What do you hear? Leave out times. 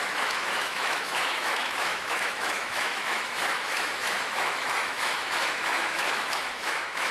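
Audience applauding.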